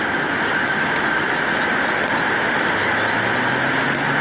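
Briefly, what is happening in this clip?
Steady hum of distant road traffic.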